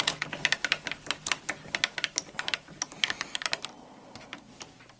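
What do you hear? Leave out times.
Clicks and rattles of a lathe tool being set in the toolpost.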